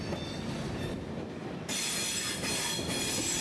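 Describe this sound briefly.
A train running through a station, its wheels squealing on the rails with steady high-pitched ringing over a continuous rumble and rail clatter.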